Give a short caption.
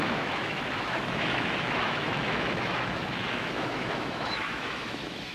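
Steam locomotive under steam, pulling hard on a taut cable: a dense clatter and rumble.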